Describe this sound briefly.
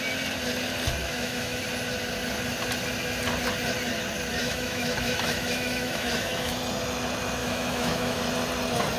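John Deere 1170G forestry harvester's diesel engine running steadily as it works.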